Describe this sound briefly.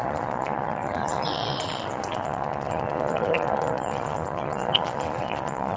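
Small birds chirping now and then over a steady outdoor background hiss, with many small sharp clicks scattered throughout.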